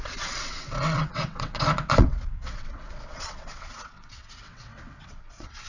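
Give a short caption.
Styrofoam packing block being handled and pulled apart: foam halves rubbing and scraping against each other.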